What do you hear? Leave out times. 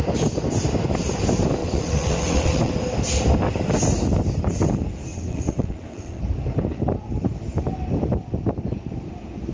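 Keio 5000 series electric train pulling out of the station.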